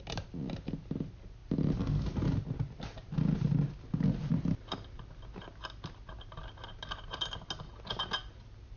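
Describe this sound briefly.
Hand tools and hardware at work: a socket wrench tightening the bolts of a backrest bracket.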